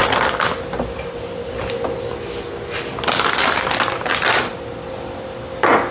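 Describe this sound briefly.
Plastic food packets crinkling and being torn open by hand, in clusters of dense crackly clicks and rustles, over a steady low hum.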